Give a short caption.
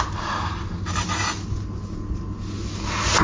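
Chef's knife cutting an onion on a wooden cutting board. First come a few separate knocks of the blade on the board.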